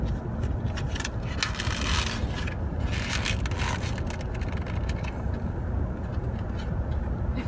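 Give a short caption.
Steady low rumble of a car's interior, with clicks and scraping from plastic earphone packaging being handled.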